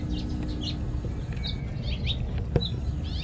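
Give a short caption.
Small birds chirping and tweeting outdoors.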